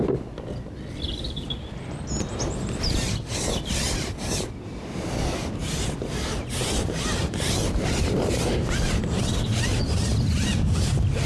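A carp fishing pole being shipped out, its sections sliding and rubbing in a repeated rhythm of about two strokes a second.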